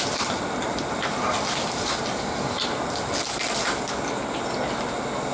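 Close-up chewing of a lettuce-wrapped burger, with irregular crisp crunches of fresh lettuce leaves and a louder crackle just before the end.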